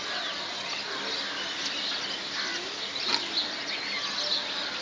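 Small birds chirping repeatedly over a steady background hiss, with one sharp click about three seconds in.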